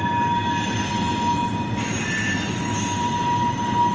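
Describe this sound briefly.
Loaded steel freight cars rolling past with a steady rumble, their wheels squealing in thin high tones that come and go on the curved wye track.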